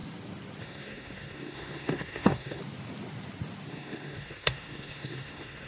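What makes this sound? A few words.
rain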